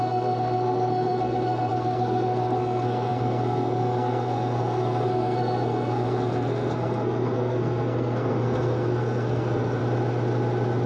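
Metal lathe running steadily, a constant hum with a higher steady tone above it, as a CNMG 432 carbide insert turns the old splines off the end of a hardened steel axle, an interrupted cut.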